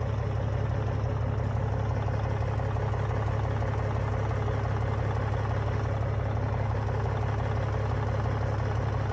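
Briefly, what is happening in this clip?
Caterpillar C13 ACERT inline-six diesel engine, out of its 980K wheel loader, idling steadily just after starting.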